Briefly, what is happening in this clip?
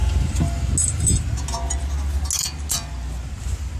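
Metal-on-metal clinks and scrapes of brake work: a screwdriver prying worn brake pads out of a VW Golf VI brake caliper, and the steel-backed pads and wrenches being handled, with many sharp irregular clinks. Dull low rumbles come and go from handling.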